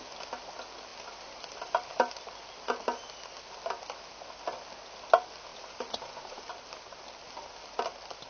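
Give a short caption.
Steady rain falling on the surface of a waterhole, an even hiss.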